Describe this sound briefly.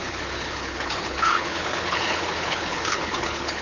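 UAZ off-road vehicle's engine idling with a steady low hum, heard from inside the vehicle, with a few faint short knocks and clicks.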